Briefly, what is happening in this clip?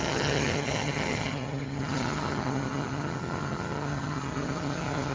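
Drag-race cars launching side by side and accelerating hard down the strip, engine pitch climbing and falling as they rev through the gears.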